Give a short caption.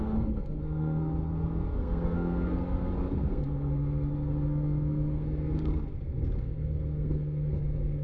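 Fiat 500 Abarth's turbocharged 1.4-litre four-cylinder and sport exhaust, heard from inside the cabin.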